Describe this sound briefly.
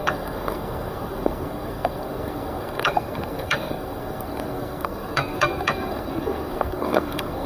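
Pet rabbit eating and gnawing.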